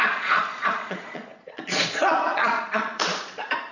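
A man laughing in short broken bursts, with one sharp click about three seconds in.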